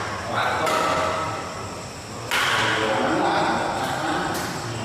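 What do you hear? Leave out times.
Badminton rally.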